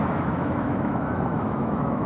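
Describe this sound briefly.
Fire engine siren wailing, rising and falling in pitch, over the steady noise of street traffic.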